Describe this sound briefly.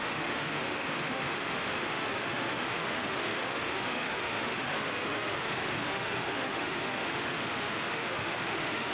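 Heavy rain falling steadily: a loud, even hiss with no breaks.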